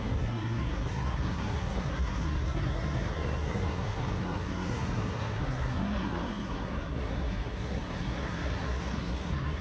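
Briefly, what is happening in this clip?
Loud, steady din of a crowded indoor car show hall, dominated by a low rumble with no single sound standing out.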